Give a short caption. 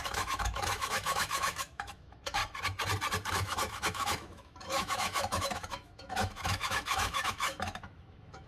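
A metal scraper blade scraping crusted rust and burnt residue off an old cast-iron pot.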